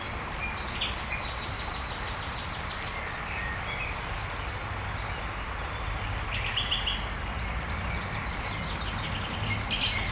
Rte de l'École du Tremblay, La Motte-Servolex, France - Près de la Leysse
Entre la Leysse et l'Avenue Verte. Un rossignol chante sous un grand platane.
Auvergne-Rhône-Alpes, France métropolitaine, France